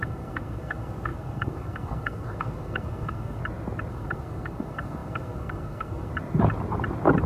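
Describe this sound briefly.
Inside a car cabin.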